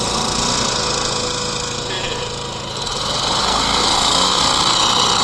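Hovercraft engine and propeller running steadily at low speed, a loud continuous drone with a steady whine; it grows somewhat louder a little past halfway, with one brief knock near the middle.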